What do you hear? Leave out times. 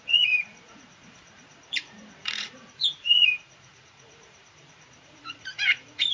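Caged drongo singing: a varied run of short whistled notes, rising and falling slurs and sharp chips, delivered in separate phrases with pauses between them.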